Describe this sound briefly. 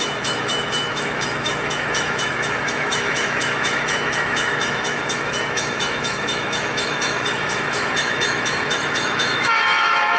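Norfolk Southern diesel locomotive approaching with a steady engine rumble.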